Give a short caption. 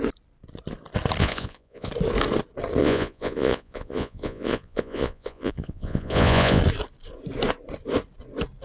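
Close-miked biting and chewing of a block of soft shaved ice, dyed blue: a dense run of rapid crunches.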